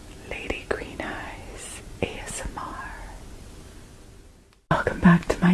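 A woman's soft whispering with a few faint clicks, then, after a brief break about five seconds in, she starts speaking in a soft voice.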